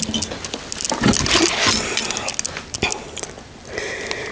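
Paper and cardboard rustling and crackling in short, uneven rustles as a pile of old papers is rummaged through and a notebook is picked up, busiest about a second in and dying down near the end.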